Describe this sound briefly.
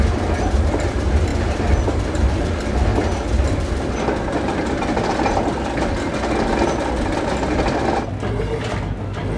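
Water-powered mill machinery running: flat belts over pulleys and wooden boxwood cogs clattering in a dense, rhythmic racket over a low rumble.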